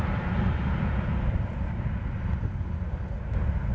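Airbus A320's IAE turbofan engines at takeoff thrust as the jet rolls past at speed and away down the runway. A deep rumble holds steady while the higher part of the roar fades.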